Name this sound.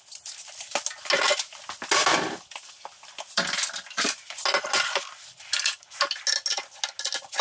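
belt grinder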